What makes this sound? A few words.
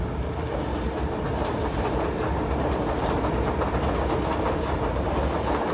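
train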